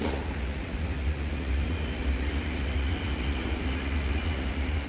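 Steady low machinery rumble, with a sharp click just after the start and a faint high steady tone joining in the second half.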